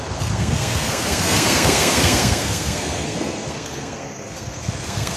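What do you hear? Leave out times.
Small waves breaking and washing up a sandy beach, with wind buffeting the microphone in gusts that make the low rumble swell and fade.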